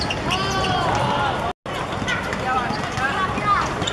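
Footballers shouting and calling to each other on the pitch, with short thuds of the ball being kicked and feet on the hard surface. The sound drops out completely for a moment a little before halfway.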